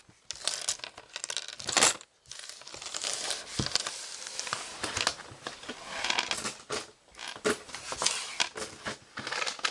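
Paper and plastic packaging rustling and crinkling in irregular bursts as items are handled and pulled out of a mailed package, with a few sharper clicks.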